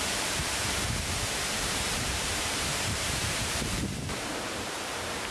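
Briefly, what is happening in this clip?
Potem Falls, a 69-foot waterfall plunging into its pool.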